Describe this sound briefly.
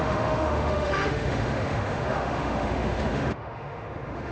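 Motorway traffic passing.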